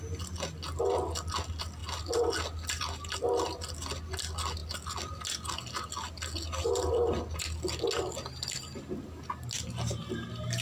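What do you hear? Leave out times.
Close-miked chewing of raw baby carrot.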